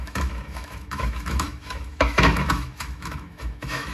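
Dry shredded kataifi dough rustling and crackling under the hands as it is pressed and gathered into a round on a plate, in a run of irregular crisp crackles.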